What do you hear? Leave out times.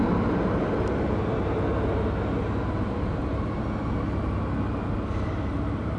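Electric Cercanías commuter train pulling away.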